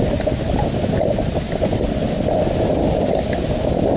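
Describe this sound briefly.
Steady low rumble of wind and water against a small fishing boat, with a few faint taps.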